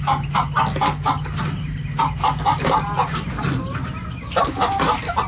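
Hens clucking softly in short, repeated calls, several a second, mixed with light clicks of eggs being lifted from a rollout nesting box's wire tray.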